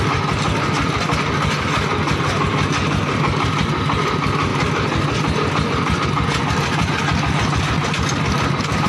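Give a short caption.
Single-cylinder diesel engine of a công nông farm tractor running steadily with a rapid, even beat as the tractor drives along a muddy dirt road.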